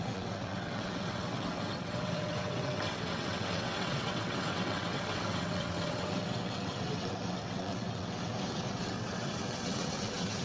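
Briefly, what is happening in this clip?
Steady, even mechanical hum of an engine or motor running at a constant speed, under a broad hiss.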